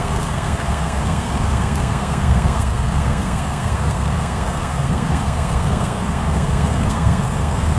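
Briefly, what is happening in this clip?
Heavy rain falling steadily in a thunderstorm.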